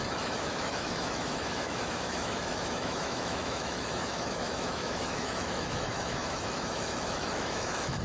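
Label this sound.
car wash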